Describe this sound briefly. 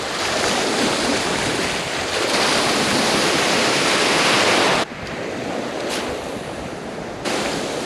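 Small surf waves washing and breaking in the shallows, with wind buffeting the microphone in gusts that come and go abruptly.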